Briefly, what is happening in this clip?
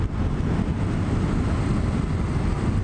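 Motorcycle being ridden at road speed, heard from a helmet-mounted camera: loud, steady wind rush over the microphone, with the engine's note faintly rising and falling beneath it.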